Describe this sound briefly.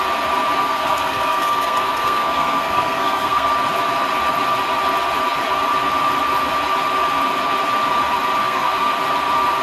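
Metal lathe running while its cutting tool turns down a step on a large steel disc: a steady whine over the hiss of the cut.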